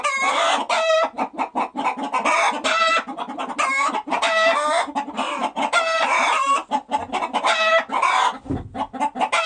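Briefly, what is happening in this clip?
A flock of chickens clucking, with many short overlapping calls following one another without a break.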